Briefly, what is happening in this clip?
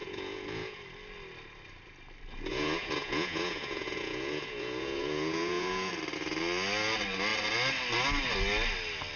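Honda TRX250R's two-stroke single-cylinder engine being ridden hard.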